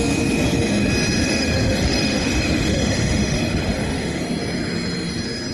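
Steady mechanical rumble and hiss with several high whining tones held through it, slowly fading away.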